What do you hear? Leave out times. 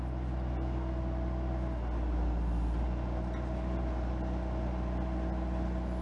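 Bobcat S185 skid-steer loader's turbo diesel engine running steadily while its 911 backhoe attachment digs. The engine note dips briefly a few times as the backhoe works.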